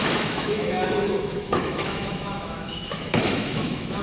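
Badminton rackets hitting a shuttlecock during a doubles rally: several sharp hits about a second apart, the loudest near the end.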